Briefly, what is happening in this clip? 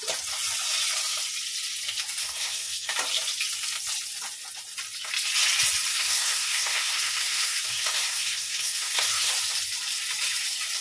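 Fish heads frying in hot oil in a steel kadai: a steady sizzle full of pops and crackles as the oil spatters.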